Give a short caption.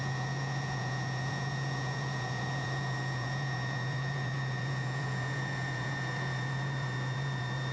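Tupolev Tu-134's rear-mounted Soloviev D-30 turbofans heard from inside the cabin: a steady jet rumble with a high whine.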